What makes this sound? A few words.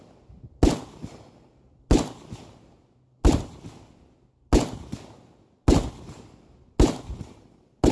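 rifle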